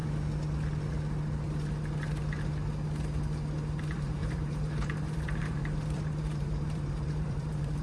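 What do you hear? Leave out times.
Peterbilt 379 semi truck's diesel engine droning steadily, heard from inside the cab at highway speed.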